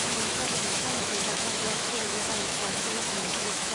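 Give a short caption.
Steady rain sound, with a faint voice speaking affirmations buried beneath it as a subliminal track.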